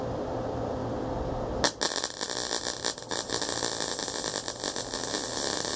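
MIG welder arc striking about one and a half seconds in, then crackling steadily as a weld bead is run on thin-gauge auto body sheet steel.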